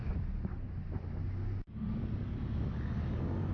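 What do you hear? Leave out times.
Off-road vehicle engines (ATVs and side-by-sides) running steadily while driving a muddy trail.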